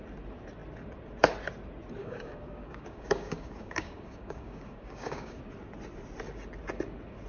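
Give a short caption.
Cardboard and plastic mouse packaging being handled: scattered taps, scrapes and rustles with several sharp clicks.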